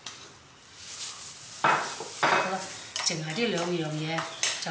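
Metal spoon stirring and scraping seasoned minced fatty pork around a stainless steel bowl, starting with a sharp clatter about two seconds in.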